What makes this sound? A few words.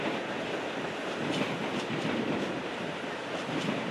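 passenger train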